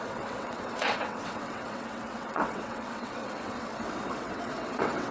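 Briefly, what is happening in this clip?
Kitchenware being handled.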